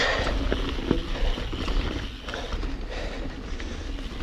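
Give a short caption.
Mountain bike riding fast down a dirt singletrack, heard from a rider-worn camera: tyres rolling over dirt and stones with a constant low rumble, and the bike rattling and knocking over bumps.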